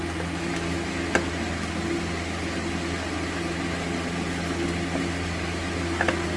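Steady low background hum, with a few small clicks as a screwdriver works a wire into the terminal of a three-pole miniature circuit breaker: once about a second in, and twice near the end.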